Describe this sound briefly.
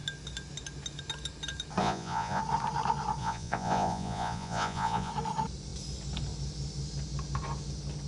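Beaten egg poured into a nonstick frying pan, with a run of quick light clinks.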